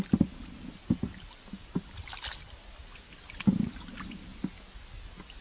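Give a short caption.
Hands splashing and squelching in shallow muddy water, in irregular sloshes and slaps, while groping through the mud for fish.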